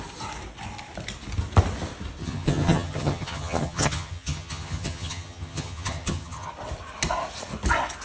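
Two Staffordshire bull terriers' claws clicking and scrabbling as they jostle on wooden floorboards and clamber onto a leather couch, with a few thumps as they land, the loudest about one and a half and three seconds in.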